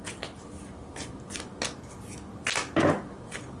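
A deck of tarot cards being shuffled by hand: a run of separate card snaps and slides, loudest in a cluster about three seconds in.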